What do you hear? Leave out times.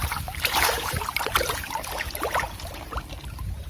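A crowd of Black Prima Nile tilapia splashing and thrashing at the water surface as they feed hungrily, many small irregular splashes, over a steady low rumble.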